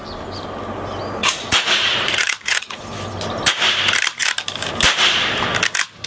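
Blaser R8 straight-pull bolt-action rifle in .22 Long Rifle being fired several times, with the sharp clack of the straight-pull bolt being cycled between shots. The string of reports and bolt clicks starts about a second in and ends about a second before the end.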